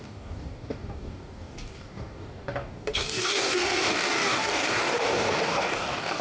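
Water poured from a galvanized metal bucket into a large aluminium stockpot: a steady splashing stream that starts about three seconds in, after a couple of light knocks, and tails off near the end.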